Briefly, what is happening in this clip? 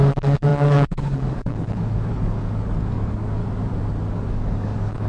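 Ford Fiesta ST Mk7's turbocharged 1.6 EcoBoost four-cylinder with a side-exit exhaust, heard from inside the cabin while driving.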